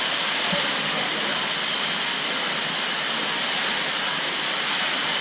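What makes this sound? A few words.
stove burner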